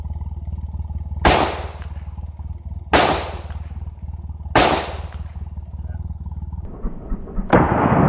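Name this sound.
gunshot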